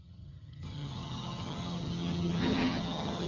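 Motorcycle engine running at first, then revved hard from about half a second in. Its pitch rises and falls for a few seconds before stopping abruptly near the end.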